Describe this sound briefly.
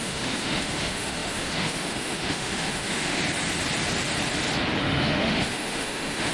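Rice extruder production line machinery running in a factory hall: a steady, loud rushing noise of motors and dryer equipment.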